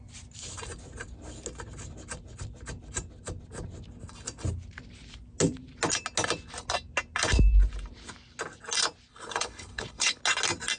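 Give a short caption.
Steel wrenches on the nuts of a threaded height-adjustment bolt at the foot of a door frame: irregular metal clicks and clinks as the wrenches are fitted, turned and re-seated on the hex nuts, with runs of quick clicking.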